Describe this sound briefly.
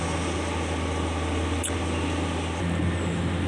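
Hitachi Zaxis 200 excavator's diesel engine running steadily, heard close from the machine itself, a constant low hum.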